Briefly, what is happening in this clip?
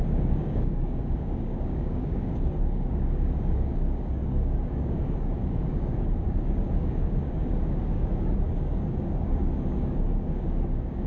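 Diesel engines of heavy earth-moving machinery running steadily.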